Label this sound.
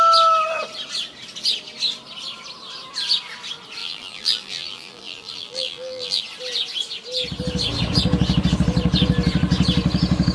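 rooster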